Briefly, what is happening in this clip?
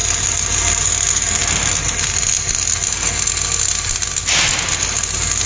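Welding arc from a travelling welding carriage laying a fillet weld, with a steady, unbroken crackle and hiss and a few brief clicks.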